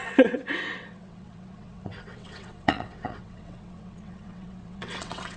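Spoon and saucepan clattering against a bowl of dry birdseed mix: a scraping rattle at the start and a few sharp knocks. Near the end, a soft pouring sound as the melted peanut butter and shortening run from the pan into the seed.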